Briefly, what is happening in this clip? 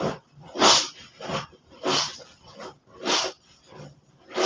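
Wet, soapy clothes being scrubbed by hand in a plastic basin.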